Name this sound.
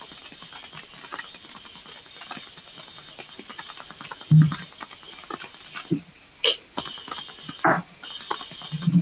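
clicks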